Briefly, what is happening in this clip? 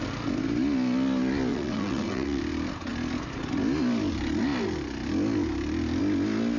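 Dirt bike engine running and being revved up and down repeatedly, its pitch rising and falling as the throttle is worked.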